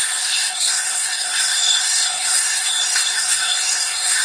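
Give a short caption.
Meat band saw running with a steady whine, its blade rasping through kingfish (tanigue) as pieces are fed into it.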